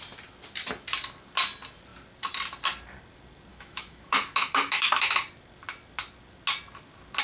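Socket ratchet clicking and metal parts clinking as the timing-belt tensioner bolts are run in on a Subaru engine block. A quick run of clicks comes about halfway through, and it goes quiet about a second before the end.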